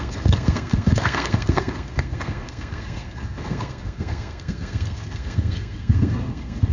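Horse's hoofbeats thudding on sand arena footing, loudest in the first two seconds as the horse passes close by, then fainter as it moves away.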